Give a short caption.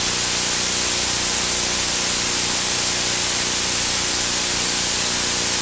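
Steady hiss with a low hum underneath and nothing else: the background noise of an old videotape recording.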